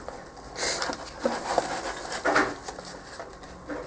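Scattered light knocks and rustles of potted plants being handled and shifted, plastic pots and gravel moving, in a few irregular bursts.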